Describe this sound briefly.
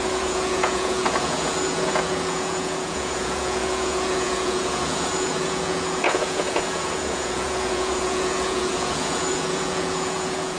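Vacuum cleaner running steadily with a constant hum.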